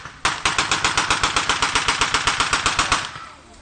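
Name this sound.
machine gun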